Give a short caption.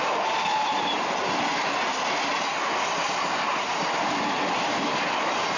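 Conventional Indian Railways EMU local train passing at speed: a loud running rumble with its wheels clattering over the rail joints.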